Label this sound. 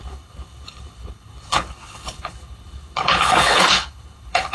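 pencil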